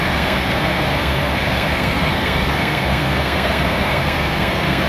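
Steady flight-deck noise of an Airbus A321 in flight: air rushing past the airframe and ventilation, with a low hum and a faint steady high tone underneath.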